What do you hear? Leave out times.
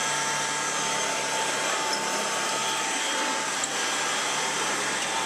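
1930s Kenmore Automatic upright vacuum cleaner running steadily over carpet, its motor giving a constant whine over an even rushing of air.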